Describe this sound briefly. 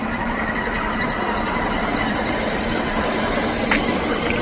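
A 1/10-scale RC crawler's 540 brushed electric motor whining as it drives through shallow flood water, with water splashing and rain hissing.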